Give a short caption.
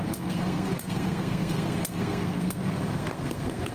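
Lead-acid battery plates clicking and knocking together as they are handled and stacked, about a dozen sharp clicks at uneven intervals, over a steady low drone of street traffic.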